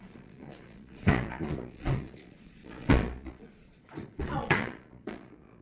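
A series of about five wooden knocks and bumps from household furniture and objects being moved during cleaning, the loudest about a second and about two and a half seconds in.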